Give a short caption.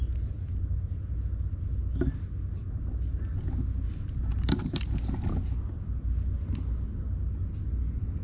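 Soft, repeated scratching strokes of a nekojasuri grooming file being drawn through a cat's fur, over a steady low rumble that is the loudest sound.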